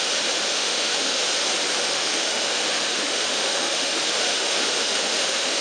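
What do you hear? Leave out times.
Small mountain waterfall rushing steadily in a loud, even roar of falling water.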